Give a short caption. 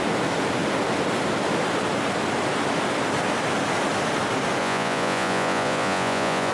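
Steady rushing of the Kiutaköngäs rapids on the Oulanka river: fast water pouring over rock in a dense, even hiss.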